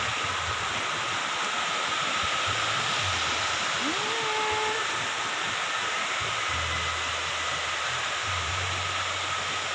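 Shallow stream rushing over rocks and down a small waterfall cascade: a steady, loud, even rush of water.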